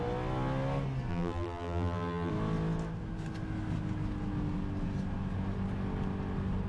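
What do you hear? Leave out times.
BMW M3 E92's 4.0-litre V8 with a custom valved exhaust, heard from inside the cabin under hard driving: the engine note climbs and drops several times as the revs rise and fall through the gears.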